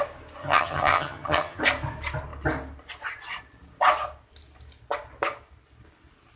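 Wooden spatula scraping and knocking against a nonstick frying pan in quick, irregular strokes while stirring minced chicken, stopping about five seconds in.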